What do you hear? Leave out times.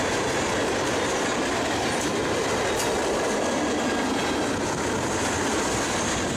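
Freight train passing close by: a steady rumble of covered hopper and tank cars rolling on the rails, with wheels clicking over rail joints.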